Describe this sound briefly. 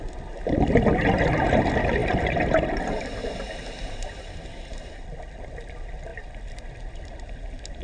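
Scuba diver's exhaled bubbles from the regulator, heard underwater through a GoPro housing.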